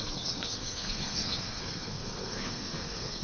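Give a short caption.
Outdoor ambience of birds chirping over a steady high insect buzz.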